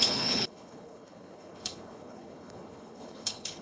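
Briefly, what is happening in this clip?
Decora-style rocker light switch clicking.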